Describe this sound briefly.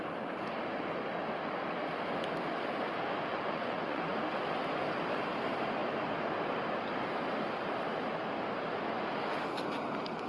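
Steady rushing and churning of a tidal race, fast sea current swirling over a rocky channel at spring-tide flood.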